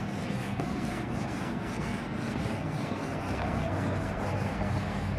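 Whiteboard duster rubbing across a whiteboard, wiping it clean in quick repeated back-and-forth strokes.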